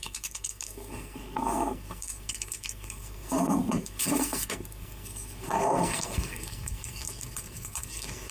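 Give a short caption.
Fingers crinkling, scratching and tapping a soft plastic wet-wipes packet, a dense run of rapid crackles and nail clicks.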